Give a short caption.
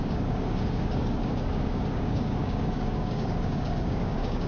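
1971 Crown Supercoach tandem-axle school bus driving down the road, heard from inside the cabin: a steady low engine drone mixed with road and body noise.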